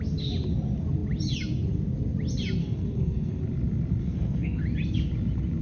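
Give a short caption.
Outdoor ambience: scattered short, arching chirping calls and a few quick sweeping calls over a steady low rumble and a constant high whine.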